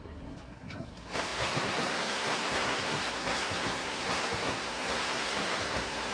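Sea water rushing and surging, coming in suddenly about one and a half seconds in and staying loud after a quieter start.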